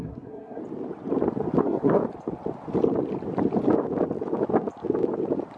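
Wind buffeting the microphone in irregular gusts, with crackling.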